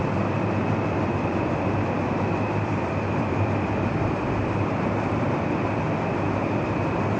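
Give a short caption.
Steady loud background noise: an even rushing hiss over a low hum, unchanging throughout.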